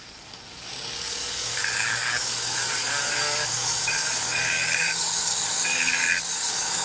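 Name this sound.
rotary tool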